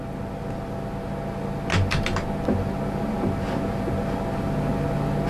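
A few quick clicks of a computer keyboard, bunched together about one and a half seconds in, over a steady faint electrical hum.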